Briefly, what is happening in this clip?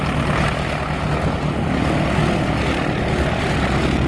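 Bücker 133 Jungmeister biplane's propeller engine running steadily as it taxis.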